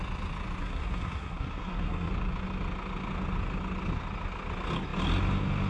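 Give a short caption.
Sonalika DI-750 III tractor's diesel engine idling.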